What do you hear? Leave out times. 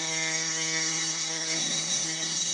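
TIG welding arc buzzing steadily on aluminum diamond plate: the rough electric buzz of AC TIG on aluminum.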